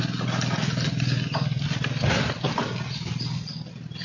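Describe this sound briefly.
Oil palm harvesting sickle (egrek) on a long fiber pole grinding and rasping as it is drawn through a frond or bunch stalk high in the palm.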